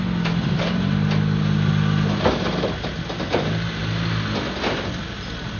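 Honda Civic Si's turbocharged 1.5-litre four-cylinder running at low revs as the car creeps up onto a trailer, the throttle eased on and off so the low hum swells and fades in stretches. A few short knocks sound through it.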